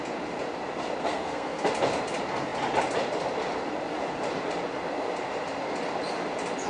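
Suburban electric train running along the track: a steady rumble with the wheels clicking over the rail joints and a few louder knocks around two and three seconds in.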